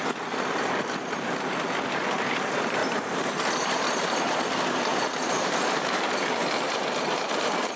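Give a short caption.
A 12-inch-gauge ride-on train running along its track: a steady rolling rumble of wheels on rail, broken by a few brief dips.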